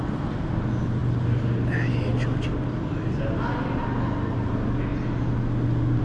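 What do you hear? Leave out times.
Indoor room ambience: a steady low hum with faint, indistinct voices now and then.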